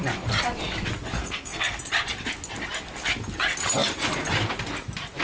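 West Highland white terriers whining and yipping in excitement as they wait to greet someone, among irregular knocks and scuffles.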